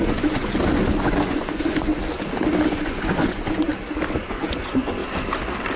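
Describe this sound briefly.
Mountain bike rolling fast down a leaf-littered dirt trail: tyres crunching over leaves and dirt, with many irregular clicks and knocks as the bike rattles over bumps. A low buzz comes and goes underneath.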